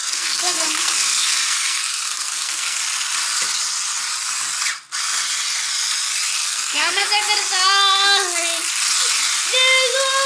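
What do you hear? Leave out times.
Battery-powered toy bullet train whirring and clattering along a plastic roller-coaster track. A child's drawn-out wordless "ooh"/"whoa" sounds come and go over it.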